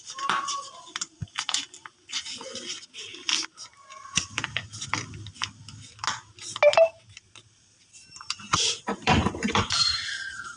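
A foil sachet of cream bleach crinkling and crackling as it is squeezed out over a glass bowl, with scattered sharp clicks and taps. There is a louder knock about six and a half seconds in.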